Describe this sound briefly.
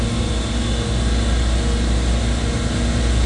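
Steady, loud drone of running refrigeration machinery in a supermarket compressor room, with a strong low hum.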